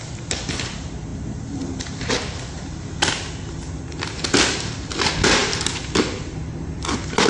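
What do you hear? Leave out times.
VHS cassettes and their plastic cases being handled.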